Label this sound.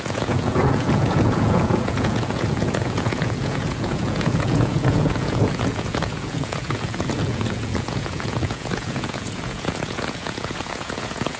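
rain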